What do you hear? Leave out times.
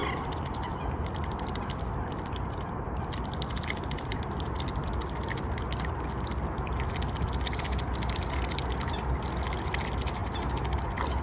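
Mute swans dabbling for seeds in shallow water: irregular soft splashes and small bill clicks over a steady low rumble.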